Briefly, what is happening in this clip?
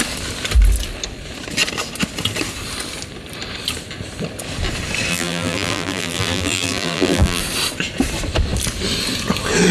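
Two people chewing and straining to swallow large mouthfuls of fried chicken.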